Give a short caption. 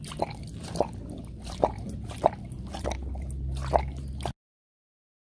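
Tiger lapping water from a metal bowl.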